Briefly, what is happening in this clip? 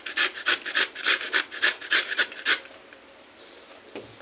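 A carrot being grated on a flat stainless-steel hand grater.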